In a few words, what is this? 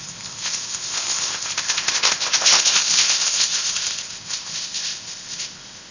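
footsteps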